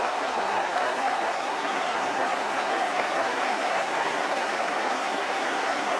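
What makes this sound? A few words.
crowd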